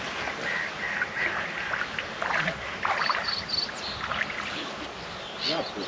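Water lapping and splashing, with three short high chirps about halfway through.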